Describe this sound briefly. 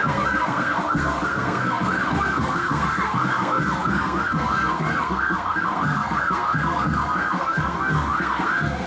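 Vehicle siren sounding a fast up-and-down yelp.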